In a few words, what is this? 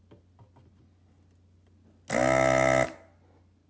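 desoldering gun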